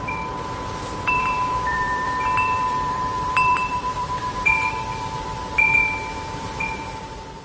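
Chimes struck irregularly at several pitches, each note ringing on, over a steady wind-like hiss; the whole sound fades out near the end.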